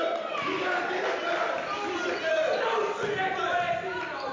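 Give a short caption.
Basketball bouncing on a hardwood gym floor during play, with players' and spectators' voices echoing through the large gym.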